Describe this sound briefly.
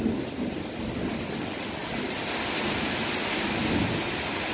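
Heavy rain pouring steadily.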